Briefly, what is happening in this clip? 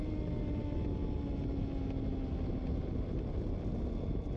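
Honda CBR 600 F3's inline-four engine pulling hard through the gears: the pitch climbs.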